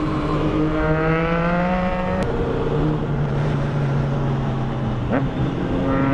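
Triumph Trident 660's three-cylinder engine with an aftermarket exhaust, pulling hard under acceleration. The pitch climbs, drops sharply at an upshift about two seconds in, dips again about five seconds in, then climbs once more near the end.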